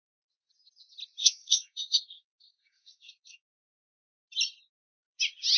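House finch calling: a quick run of sharp, high cheeping notes about a second in, a few faint notes after it, then two more loud cheeps near the end.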